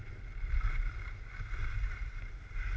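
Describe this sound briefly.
Wind rumbling on a GoPro's microphone while skiing, over a steady hiss of skis sliding on packed snow.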